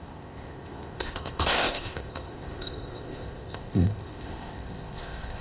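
Kitchen utensils and dishware clattering: a short cluster of sharp clicks about one and a half seconds in, then a single lighter clink of glass a couple of seconds later.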